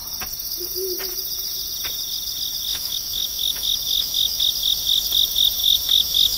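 Night-time chorus of crickets: a steady high trill, joined about two and a half seconds in by a rhythmic chirping of about four chirps a second that grows louder. A few faint clicks are scattered through it.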